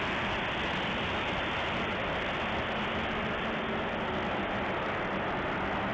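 Corn-drying plant machinery running: a loud, steady rushing noise with an even low hum underneath, unchanging throughout.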